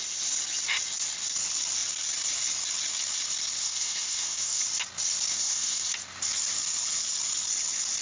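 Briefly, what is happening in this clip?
Small bench belt sander running as old palette knives, their wooden handles and steel blades, are pressed against the belt: a loud steady hiss broken by a few brief dips where the work comes off the belt.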